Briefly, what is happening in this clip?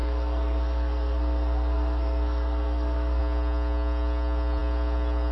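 Low, steady electrical mains hum with a buzz of many steady overtones, unchanging throughout.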